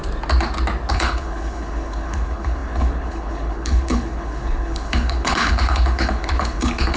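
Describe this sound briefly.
Typing on a computer keyboard.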